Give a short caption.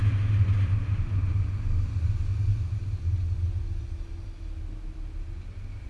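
2008 Audi A5's 3.2-litre V6 idling.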